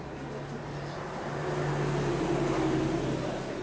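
A low, steady, engine-like hum that grows louder through the middle and eases off near the end, with faint voices behind it.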